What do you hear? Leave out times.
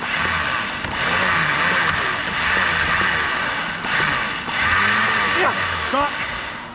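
Truck winch hauling a truck up a snowy slope.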